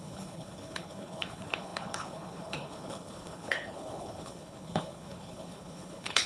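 Wooden spoon clicking and tapping against a wooden ladle and the pot as doenjang is stirred into foaming broth: about ten short, sharp knocks at irregular intervals, the loudest two near the end, over the steady sound of the pot boiling.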